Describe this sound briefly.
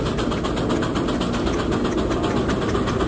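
J. I. Case 110 steam traction engine running as it pulls a gang plow, its exhaust beating rapidly over a noisy hiss.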